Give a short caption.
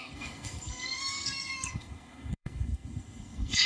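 Young goats bleating.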